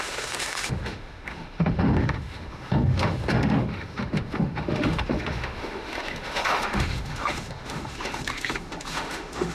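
Water sloshing and splashing in a plastic bucket as a hand scoops live minnows out of it, with several louder splashes and knocks between about one and a half and three and a half seconds in.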